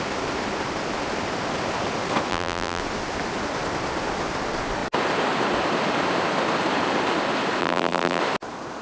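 Rushing water of a rocky stream, a steady noise that abruptly gets louder about five seconds in and drops quieter again near the end.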